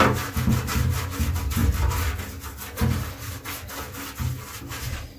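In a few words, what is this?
pastry brush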